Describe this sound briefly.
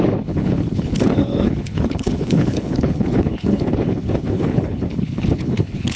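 Wind buffeting the microphone in the open, with the footfalls of runners on a tarmac lane and faint voices.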